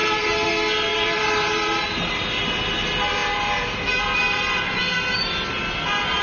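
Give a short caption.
Several bus and vehicle horns blaring and overlapping over the steady rumble of stopped traffic in a jam.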